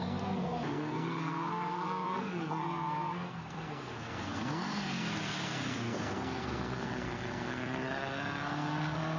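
Bilcross race car engines revving hard, the pitch climbing and dropping through gear changes and lifts. Around the middle, tyres scrabble and slide on loose gravel.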